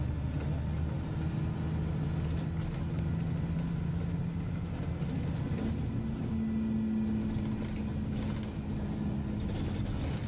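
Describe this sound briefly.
Dennis Dart SLF bus's diesel engine and Voith automatic gearbox heard from inside the passenger saloon while the bus drives, the gearbox loud. The engine note shifts with road speed.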